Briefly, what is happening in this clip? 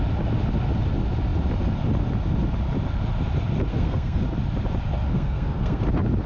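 Steady wind rush buffeting the camera's microphone on a road bicycle moving at race speed.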